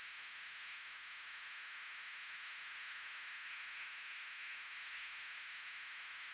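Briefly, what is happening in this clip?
Steady, high-pitched drone of an insect chorus, like crickets.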